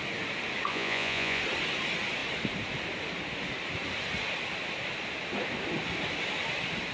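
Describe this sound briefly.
Heavy rain and strong wind in a storm: a steady rushing hiss.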